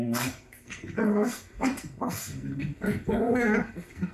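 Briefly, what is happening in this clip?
Small dogs growling as they play-fight.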